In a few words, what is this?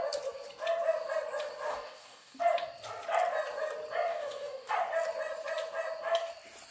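dog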